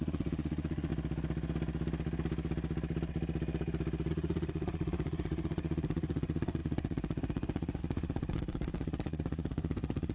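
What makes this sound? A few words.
ATV engine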